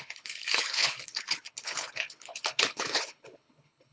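Upper Deck SP Authentic hockey-card pack wrapper crinkling as it is torn open and handled. It is a dense run of crackles lasting about three seconds, then it stops.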